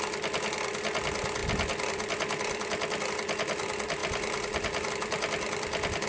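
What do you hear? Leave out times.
Electric Singer sewing machine running steadily, stitching a long seam in thin fabric, its motor and needle mechanism making one continuous hum.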